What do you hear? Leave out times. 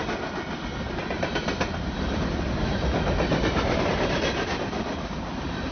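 Loaded coal hopper cars rolling past at speed: a steady heavy rumble of wheels on rail, with faint squealing tones now and then.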